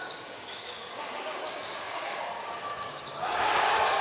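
Basketball game sound in an arena: a ball bouncing on the hardwood court over a steady crowd noise, which swells sharply near the end.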